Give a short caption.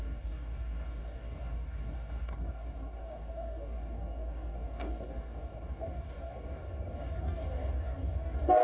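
GE ES44AC diesel-electric locomotive running light, its diesel engine rumbling steadily as it approaches.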